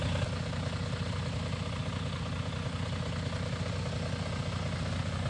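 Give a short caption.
Mercedes-Benz Arocs 1840 truck's straight-six diesel engine idling steadily.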